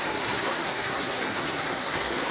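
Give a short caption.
O gauge tin-plate electric toy train running along its track, a steady rolling noise from the wheels and motor.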